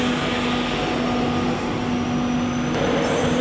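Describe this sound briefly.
A Class 91 electric locomotive and its Mark 4 coaches passing close by.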